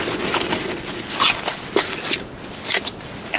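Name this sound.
paper towel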